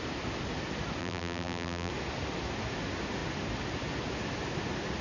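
Waterfall's water falling in a steady, unbroken rush.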